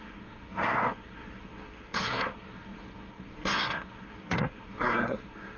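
Hard, forceful breaths or grunts, one with each rep of a 70 lb dumbbell bent row, coming about every second and a half. A single sharp knock about four and a half seconds in is the loudest sound.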